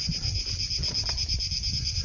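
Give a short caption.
A low, uneven rumble of wind and handling noise on the microphone, under a steady, high-pitched chirring of insects.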